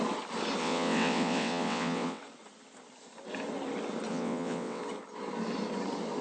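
Backpack leaf blower running steadily. It drops away for about a second near two and a half seconds in, picks up again, then dips briefly once more just before the end.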